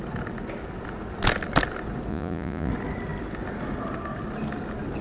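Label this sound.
bicycle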